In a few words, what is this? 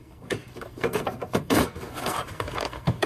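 fan shroud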